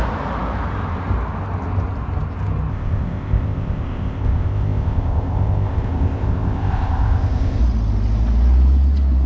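Steady low motor-vehicle rumble, swelling louder in the last few seconds.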